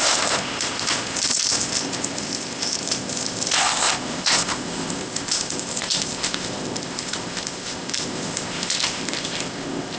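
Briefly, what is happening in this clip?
Roasted cacao beans being cracked and peeled by hand: irregular crisp crackles and snaps of the brittle shells breaking, a few louder cracks among them.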